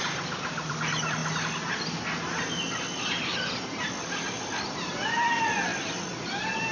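Birds chirping and calling softly in an aviary: scattered short chirps, then two arched call notes near the end.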